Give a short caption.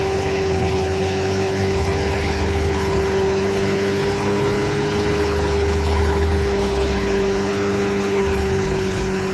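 Off-road 4x4 engine held at high revs, a loud, steady droning pitch as the vehicle churns through deep mud.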